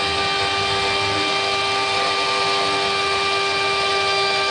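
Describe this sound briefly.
A JINKA CNC router's spindle whines steadily as its small end mill cuts through 3 mm Dibond aluminium composite panel.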